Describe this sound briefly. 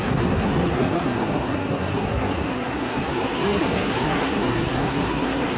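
Ocean surf.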